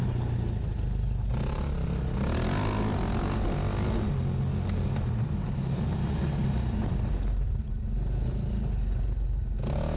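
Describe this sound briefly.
Enduro motorcycle engine riding a rough trail, the throttle opened and closed again and again.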